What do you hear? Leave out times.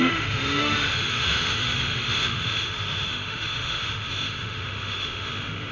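Single-cylinder four-stroke engine of a KTM 450cc motocross bike running under throttle through sand, heard from a helmet-mounted camera. It revs up several times.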